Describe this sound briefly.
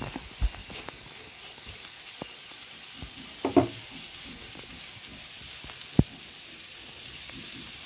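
Sliced onions and eggplant pieces sizzling in oil in a nonstick frying pan, a steady hiss throughout.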